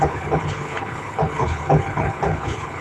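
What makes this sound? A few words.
whisk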